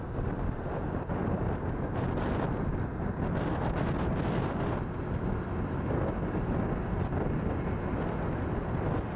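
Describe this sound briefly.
Loud, steady wind rush on the microphone mixed with a motorcycle running while riding at speed.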